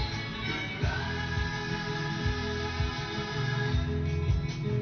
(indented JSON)
{
  "title": "Ascolto il tuo cuore, città. I listen to your heart, city. Several Chapters **SCROLL DOWN FOR ALL RECORDINGS - “La flânerie après trois mois aux temps du COVID19”: Soundwalk",
  "date": "2020-06-10 19:31:00",
  "description": "“La flânerie après trois mois aux temps du COVID19”: Soundwalk\nChapter CIII of Ascolto il tuo cuore, città. I listen to your heart, city\nWednesday, June 10th 2020. Walking in the movida district of San Salvario, Turin ninety-two days after (but day thirty-eight of Phase II and day twenty-five of Phase IIB and day nineteen of Phase IIC) of emergency disposition due to the epidemic of COVID19.\nStart at 7:31 p.m., end at h. 8:47 p.m. duration of recording 38'23'', full duration 01:15:52 *\nAs binaural recording is suggested headphones listening.\nThe entire path is associated with a synchronized GPS track recorded in the (kml, gpx, kmz) files downloadable here:\nThis soundwalk follows in similar steps to exactly three months earlier, Tuesday, March 10, the first soundtrack of this series of recordings. I did the same route with a de-synchronization between the published audio and the time of the geotrack because:",
  "latitude": "45.06",
  "longitude": "7.68",
  "altitude": "246",
  "timezone": "Europe/Rome"
}